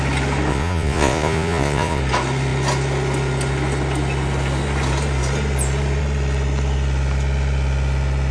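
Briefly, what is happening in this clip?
Mini excavator's diesel engine running steadily, with a few knocks and scrapes from the bucket as it digs.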